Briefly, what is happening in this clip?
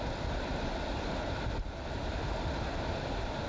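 Water falling and rushing over rocks in a mountain cascade, a loud, steady rush.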